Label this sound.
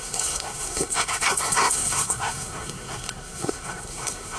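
dog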